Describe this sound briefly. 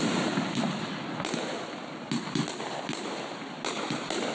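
Aerial fireworks going off.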